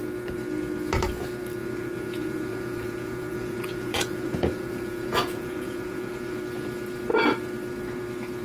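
A steady electrical hum with a few scattered sharp clicks and knocks: one about half a second in, a pair around three and a half to four and a half seconds in, and a short louder sound about seven seconds in.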